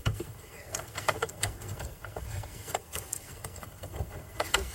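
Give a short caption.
Irregular light clicks, taps and metal rattles of hand tools and small parts being worked inside a truck's steering column, over a faint low hum.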